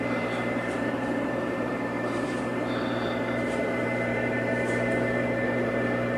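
Steady electrical hum of a reef aquarium's running equipment, made of several fixed tones over a soft even hiss. A faint brief high tone sounds about two and a half seconds in.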